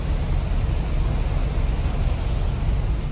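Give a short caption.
Wind blowing on the microphone over the steady low rumble of a ferry under way and the sea.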